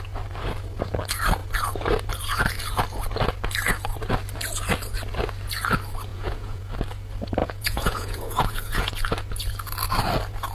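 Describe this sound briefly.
A mouthful of freezer frost being bitten and chewed: dense, rapid crunching that goes on without a break.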